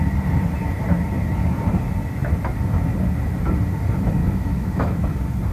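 Passenger coaches of a departing steam-hauled train rolling past: a steady low rumble of wheels on the rails, with a few sharp clicks as the wheels run over the track.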